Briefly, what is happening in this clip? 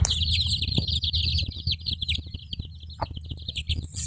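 A brood of chicks peeping continuously in a dense, high chatter around their mother hen, over a low rumble.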